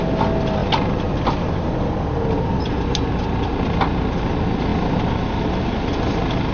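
Motorhome driving, heard from inside the cab: a steady low engine and road rumble, with a few faint clicks.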